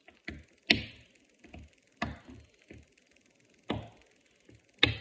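Plastic linking cubes clicking and knocking as they are snapped together into a stack and set down on a wooden table: a string of short, irregular clicks, the loudest about a second in.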